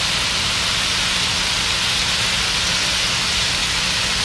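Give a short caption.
Shrimp and zucchini sizzling in hot oil in a skillet, a steady, even hiss.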